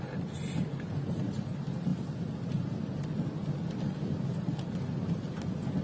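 Heavy rain falling on a car's roof and windscreen, heard inside the cabin: a steady low rush scattered with many sharp ticks of drops striking.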